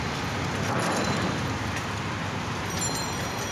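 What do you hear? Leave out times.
Busy street traffic: a steady bed of road noise.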